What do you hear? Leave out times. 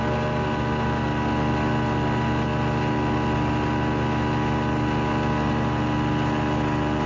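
Towing motorboat's engine running loud and steady at constant speed, with the rush of water and wind under it.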